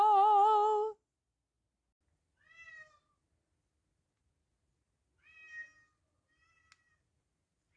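A held sung note with a slow vibrato ends about a second in. Then a domestic cat gives a few faint, short, high-pitched meows, a few seconds apart.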